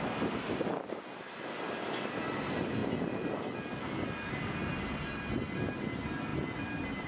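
Container terminal machinery running: a steady rumble with a thin high whine over it.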